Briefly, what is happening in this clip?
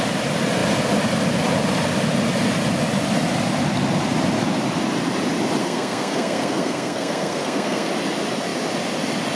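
Large ocean waves breaking and washing ashore, a steady roar of surf.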